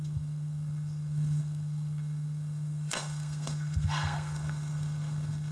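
A bow being shot: one sharp, loud crack of the string releasing an arrow about three seconds in, followed by a lighter click and a brief rustle. A steady low hum runs underneath.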